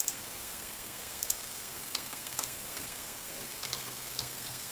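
A few quiet, spaced-out computer keyboard keystrokes and mouse clicks, the last two close together near the end.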